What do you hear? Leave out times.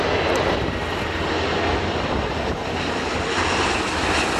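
Jet engines of an Airbus A320-family airliner on final approach, a loud, steady rushing engine noise as it descends low toward the runway.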